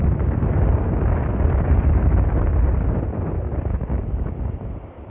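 Wind buffeting the microphone: a heavy, uneven rumble that eases briefly near the end.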